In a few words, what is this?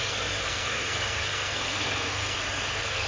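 hiss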